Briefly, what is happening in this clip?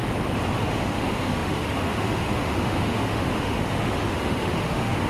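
Steady rush of wind over a microphone mounted on the wing of a flexwing microlight trike in flight, with the trike's engine and propeller droning low underneath.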